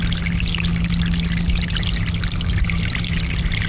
Running water of a rivulet (very small brook)on its way to the main stream. Recorded on Zoom H2 in the south of sweden.
running, flowing, river, babbling, gurgling, brook, rivulet, water, creek, stream, trickle